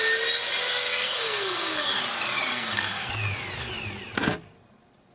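Lidl Parkside plunge saw's 1200 W brushed motor running with a steady whine, then switched off about a second in and spinning down, its whine falling steadily in pitch. A single knock comes near the end, after which the sound cuts off suddenly.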